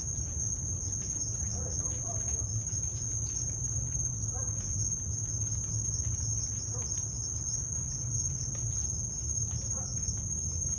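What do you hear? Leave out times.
Night insects, crickets or the like, trilling in a continuous chorus as one steady high-pitched tone, over a low rumble.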